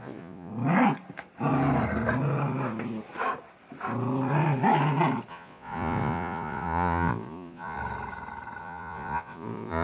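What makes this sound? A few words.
dog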